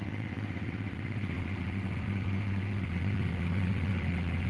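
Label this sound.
excavator engine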